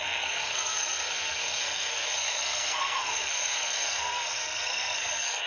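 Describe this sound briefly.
Radio-controlled 1/14-scale construction model running with a steady mechanical sound.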